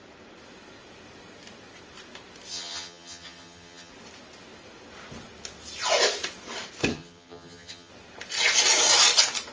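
Strips of blue painter's tape being pulled off the roll and ripped by hand: a faint rasp about two and a half seconds in, a louder one about five and a half seconds in, and the loudest, about a second long, near the end.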